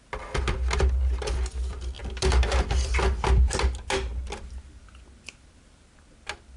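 Plastic drive tray carrying a 3.5-inch hard drive being slid into a Synology DS920+ NAS bay: a quick run of clicks and knocks over a low handling rumble for about four seconds, with the sharpest click near the end of the run, then a few faint ticks.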